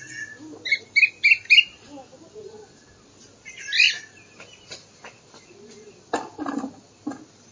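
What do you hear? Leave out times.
Birds chirping in short high calls.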